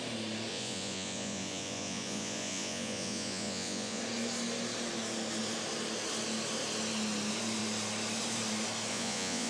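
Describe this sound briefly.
John Deere pro stock pulling tractor's turbocharged diesel engine running flat out under load as it drags a weight-transfer sled.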